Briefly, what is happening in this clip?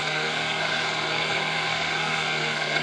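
ATV engine running at a steady pace while riding, a constant drone with several held tones.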